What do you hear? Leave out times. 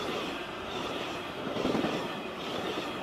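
VIA Rail passenger train passing close at speed.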